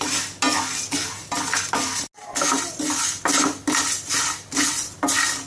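Whole spices being dry-roasted in a pan and stirred: repeated scrapes and clinks of the stirring utensil against the pan, about two a second, with a brief dropout a little over two seconds in.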